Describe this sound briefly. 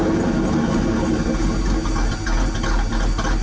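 Ford Mustang SVT Cobra's 4.6-litre DOHC V8 idling steadily out of its twin exhaust tips, the low idle note wavering slightly now and then.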